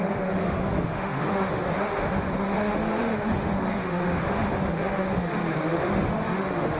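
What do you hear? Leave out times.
A multirotor drone's electric motors and propellers whining steadily, heard close up from on board.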